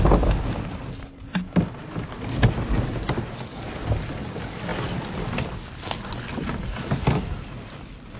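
Plastic fishing kayak dragged over a dirt path and dry brush: irregular scraping and rustling with scattered knocks and clicks.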